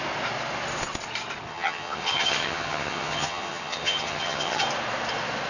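A dog whining in short high notes a few times, mixed with brief metallic clinks and jingles.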